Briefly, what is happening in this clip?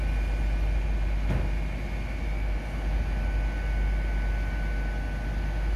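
An intermodal container freight train passing through and drawing away: a steady heavy rumble.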